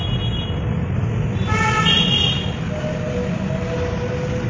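A vehicle horn toots briefly in two short parts about two seconds in, over a steady low rumble of traffic.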